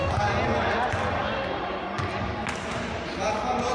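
A futsal ball being kicked and bouncing on a wooden sports-hall floor under children's voices, all echoing in the hall; one sharp, loud strike of the ball comes about two and a half seconds in.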